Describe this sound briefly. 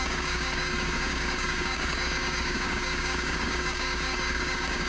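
Miniscribe 3425 20 MB MFM hard drive running: the spindle motor gives a loud, steady whine while the stepper motor ticks rapidly as it moves the heads from track to track during a seek test.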